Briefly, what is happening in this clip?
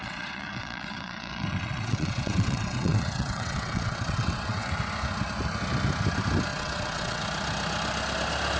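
Massey Ferguson 375 tractor's four-cylinder diesel engine running under load as its front levelling blade pushes soil.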